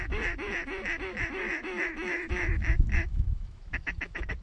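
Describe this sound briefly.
Mallard quacking and fast chattering calls, dense and continuous.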